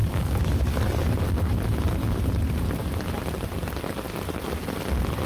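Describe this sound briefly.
Steady rain falling on water, a dense hiss with many small drop patters.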